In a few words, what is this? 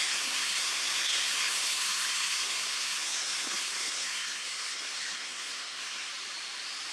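forest ambience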